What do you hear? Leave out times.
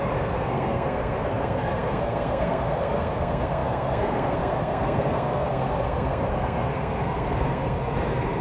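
Washington Metro (WMATA) subway train running between stations, heard from inside the car: a steady, loud rumble of wheels and running gear on the rails.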